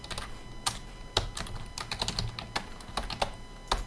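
Typing on a computer keyboard: a run of irregular key clicks.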